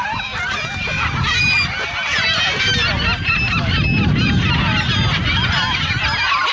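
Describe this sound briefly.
Dense chorus of a nesting waterbird colony, with many birds calling over one another at once in a continuous tangle of short, squawking calls. A low, uneven rumble runs underneath.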